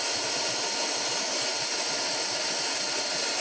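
Handheld heat gun running steadily: a loud, even hiss of its fan blowing hot air onto a phone's metal midframe to soften a sticker's adhesive.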